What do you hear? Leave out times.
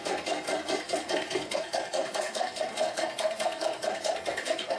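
Four eggs being beaten by hand in a plastic jug.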